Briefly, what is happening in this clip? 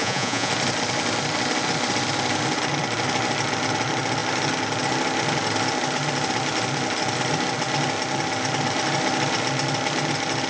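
1980s Suzuki DT-25 two-stroke outboard running steadily on a test stand, not running as smoothly as it should.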